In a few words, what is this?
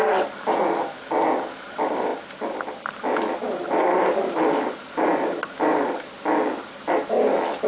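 puppy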